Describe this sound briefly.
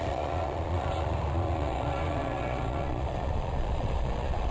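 An Amtrak passenger train's Amfleet cars rumble past while the locomotive horn sounds long, long, short, long, the standard grade-crossing signal.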